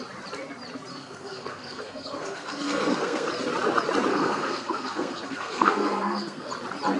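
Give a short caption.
Dogs splashing and wading through shallow muddy floodwater in uneven bursts, over a steady rush of water.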